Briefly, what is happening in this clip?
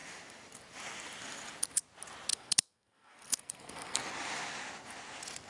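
Metal watch bracelet handled close up, the steel links clinking and rustling, with a run of sharp metal clicks as the folding clasp is bent and closed.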